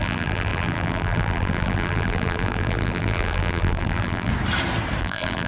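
Harley-Davidson CVO Road Glide V-twin engine idling with a steady low rumble. A brief higher-pitched sound comes in about four and a half seconds in.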